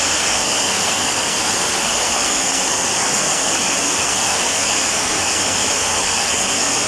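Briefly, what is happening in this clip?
Steady, even hiss with no change and no cat calls.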